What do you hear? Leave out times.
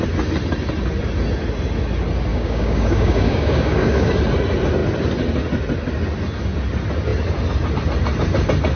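Freight cars rolling past at close range: steady noise of steel wheels on rail with rapid clicking as the wheels pass over the track.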